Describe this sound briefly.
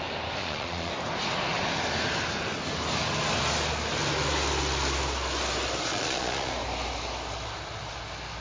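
Lockheed C-130H Hercules' four Allison T56 turboprop engines and propellers as it flies past low on landing approach, with a steady low propeller hum.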